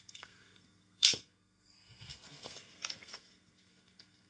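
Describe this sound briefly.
Light bench handling noises: taps and clicks as a homemade LED light-bar circuit board is set down on a cutting mat.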